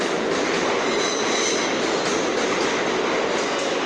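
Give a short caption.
An R143 subway train running into the station along the platform: a loud, steady rumble of wheels on rail.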